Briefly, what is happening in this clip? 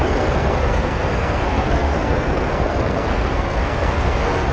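Wind buffeting a handheld camera's microphone during paraglider flight: a loud, steady rumble and rush of air.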